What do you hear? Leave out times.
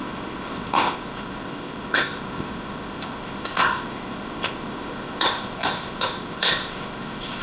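A metal fork tapping and clinking against a slow cooker's insert while sauce is spread over chicken.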